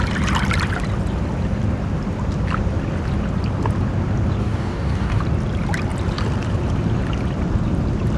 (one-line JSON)
{"title": "淡水河, Bali Dist., New Taipei City - River Sound", "date": "2012-07-08 16:06:00", "description": "River Sound, Traffic Sound\nZoom H4n +Rode NT4", "latitude": "25.12", "longitude": "121.46", "altitude": "5", "timezone": "Asia/Taipei"}